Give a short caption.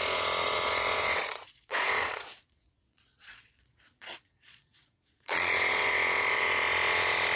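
Cordless battery pressure washer's motor and pump whining as it sprays water. It is switched on and off with the trigger.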